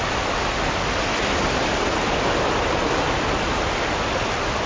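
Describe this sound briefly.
River rapids rushing steadily, with whitewater breaking over rocks close around an inflatable raft.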